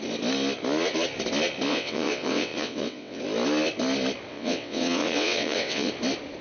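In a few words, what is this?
dirt bike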